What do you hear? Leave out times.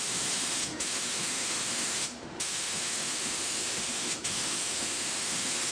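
A steady low hum.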